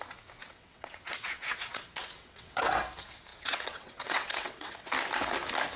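Mountain House freeze-dried meal pouch crinkling as it is cut open with a knife and pulled open by hand: a run of irregular crackles, with a louder crunch about two and a half seconds in.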